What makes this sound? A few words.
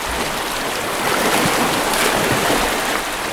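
waves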